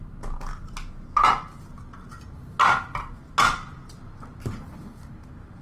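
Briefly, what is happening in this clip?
Trading cards, clear plastic card cases and a cardboard box being handled on a counter: scattered sharp clicks and taps with short rustles of card and packaging.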